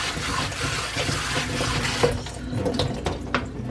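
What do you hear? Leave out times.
Kitchen tap running water steadily through konjac rice in a fine-mesh strainer and splashing into a stainless steel sink.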